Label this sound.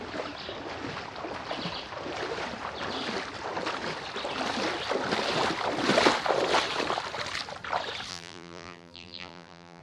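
bird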